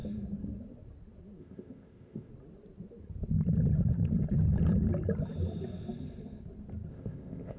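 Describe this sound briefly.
Scuba diver breathing through a regulator underwater.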